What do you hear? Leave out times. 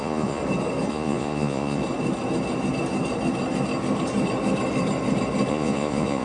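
Monarch engine lathe running under power feed while a boring bar cuts inside a long steel pipe.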